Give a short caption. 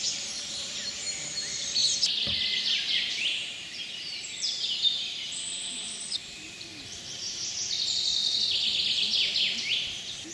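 Several songbirds singing at once.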